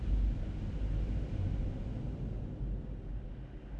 Cala de la Higuera, Níjar, Almería, Spain - the ocean from inside the house
Binaural (use headphones!) recording of the turbulent ocean by night.
14 November 2016, ~21:00